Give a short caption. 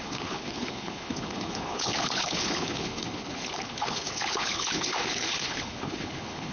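Water splashing and sloshing in the shallows as a person climbs out of an inflatable boat.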